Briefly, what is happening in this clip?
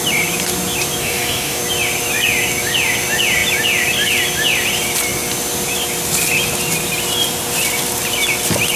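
Outdoor night ambience.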